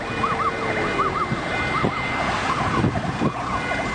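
A siren warbling in quick rising-and-falling pulses, several a second, over the low rumble of a moving vehicle.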